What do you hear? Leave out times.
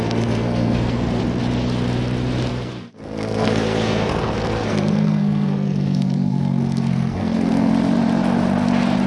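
Motorcycle engine running at riding speed.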